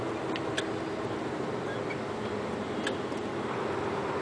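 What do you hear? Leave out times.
Steady engine drone and road noise heard from inside a moving vehicle.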